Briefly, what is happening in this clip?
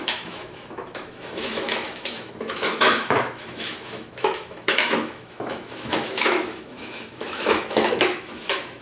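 Wooden toy fish being picked out of a clear plastic packaging tray and set down, with irregular clacks and knocks of wood against plastic and the table throughout.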